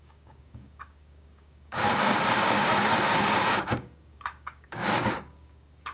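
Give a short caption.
Cheap mini sewing machine stitching a knit undershirt hem. Its motor and needle run in two steady bursts at one fixed speed, because the foot pedal is only on-off.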